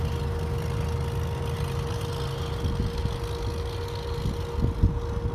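Ford 8N tractor's four-cylinder engine running as it climbs away up the driveway, heard faintly as a low rumble from a distance.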